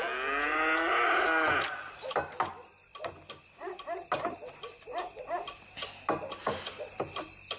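A cow moos once, a long call of about two seconds that drops in pitch at its end. Scattered light knocks and clinks follow.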